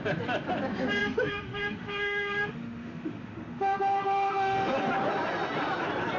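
Car horns honking in traffic: a held blast of about a second and a half, then a second, louder blast about three and a half seconds in.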